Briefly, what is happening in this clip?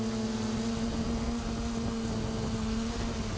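Drone's electric motors and propellers humming steadily, heard from the drone's own camera.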